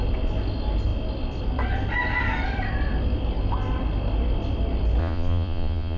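A rooster crows once, about one and a half seconds in, over a steady high chirring of insects.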